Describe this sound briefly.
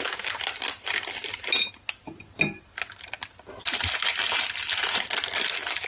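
Plastic Oreo snack-pack wrappers being torn open and crinkled in bursts, with short pauses between packets.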